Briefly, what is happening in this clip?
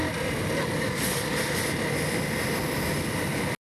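Sport motorcycle engine running steadily while riding.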